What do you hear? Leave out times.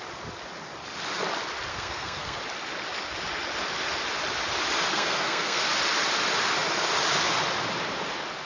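Small waves breaking and washing up a sandy shore.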